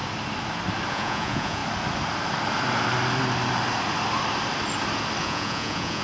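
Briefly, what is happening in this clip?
Street traffic noise.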